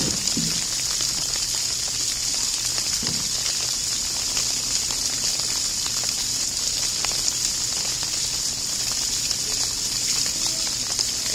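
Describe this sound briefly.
Steady rain falling, an even hiss with scattered drop ticks that does not change.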